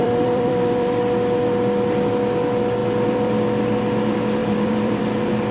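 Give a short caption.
Tank-mounted air compressor with its air dryer running, a steady machine hum with several constant tones.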